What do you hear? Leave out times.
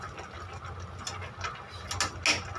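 Metal spoon knocking and scraping against a stainless steel cooking pot while vegetables are stirred: a handful of separate clinks over a faint steady hum.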